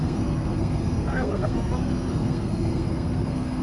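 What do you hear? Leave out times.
ZXJ-919-A fiber stuffing machine running steadily, its blower moving fiber through the mixing chamber and hoses with a loud constant drone and hum.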